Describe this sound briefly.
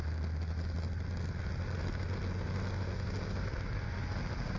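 Super Stock race car's engine running steadily at racing speed, heard from a camera on the car's hood, with the low engine note holding fairly even and shifting only slightly.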